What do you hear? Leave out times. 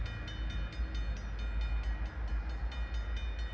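Diesel locomotives of a freight train, an EMD GP38-2 leading two GP60s, approach and pass close by with a deep, steady engine rumble.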